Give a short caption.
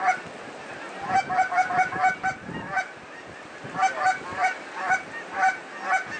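Huge flock of geese calling overhead as a dense, steady clamour.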